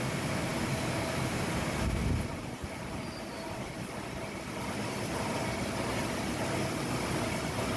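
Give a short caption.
Six-colour shaftless rotogravure printing press running.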